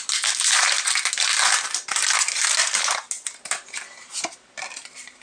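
Foil booster-pack wrapper crinkling densely as it is torn open for about three seconds, then a few lighter rustles and clicks as the cards are pulled out.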